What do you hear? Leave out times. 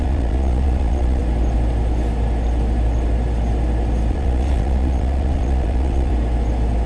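Steady low hum and hiss of background noise.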